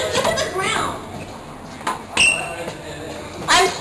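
Young people's voices calling out with no clear words, then a single sharp clink about two and a half seconds in, and a short loud cry near the end.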